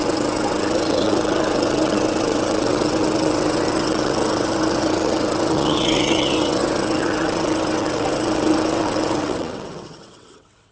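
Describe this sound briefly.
Honda GCV160 single-cylinder lawn mower engine running steadily after a carburetor cleaning.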